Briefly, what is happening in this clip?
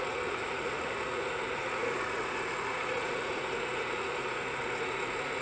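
Wood lathe running steadily with the spindle turning. A guitar-string wire is held taut in a groove against the spinning wood, friction-burning a dark decorative ring.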